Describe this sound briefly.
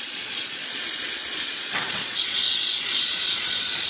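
Steady loud hiss of a gas torch flame heating rivets in a firebrick rivet hearth.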